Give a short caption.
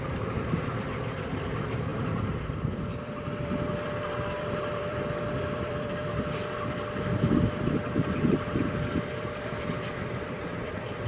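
Kirow railway crane's diesel machinery running steadily as it works its hook.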